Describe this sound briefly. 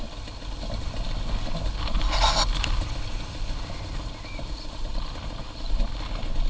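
Two-stroke Yamaha DT 125 dirt bike ridden over a rough grass track, picked up by a helmet-mounted microphone.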